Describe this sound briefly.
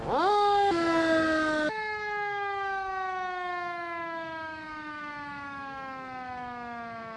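Fire engine siren that winds up sharply.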